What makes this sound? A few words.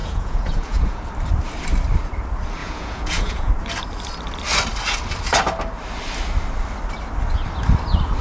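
ladder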